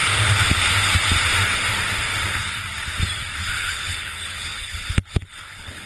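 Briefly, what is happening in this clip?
Skis hissing over snow and wind rushing over the microphone on a fast downhill run.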